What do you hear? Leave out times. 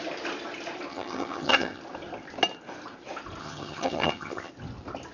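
Fluid trickling and splashing into a drain pan as the unbolted oil cooler is worked loose.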